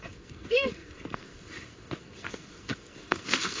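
Scattered footsteps and small clicks of people walking on a sandy, stony path, with one short voice-like sound that rises and falls in pitch about a second in.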